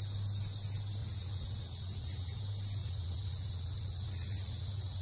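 Steady, high-pitched chorus of insects, unbroken throughout.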